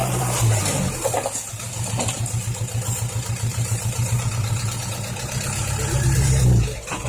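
Six-wheel dump truck's diesel engine, held at steady high revs for the tipper's hydraulic lift, then dropping in pitch about half a second in. It settles into a pulsing, labouring note that grows louder as the truck creeps forward with its bed raised, and dips briefly near the end.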